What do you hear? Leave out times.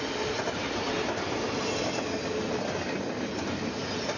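Double-stack intermodal freight train rolling past: a steady rumble of steel wheels on rail with the regular clickety-clack of wheels over rail joints.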